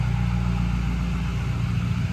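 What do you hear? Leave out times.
Race truck's Duramax diesel engine running at a steady idle, just started after a no-start that was traced to a switch that had been pushed.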